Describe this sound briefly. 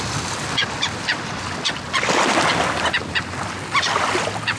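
A flock of gulls and swans on the sea calling, with many short cries.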